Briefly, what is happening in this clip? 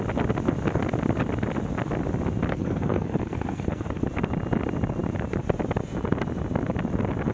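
Airflow buffeting the microphone of a camera slung under a paraglider in flight: a steady rush of wind noise with many small crackles running through it.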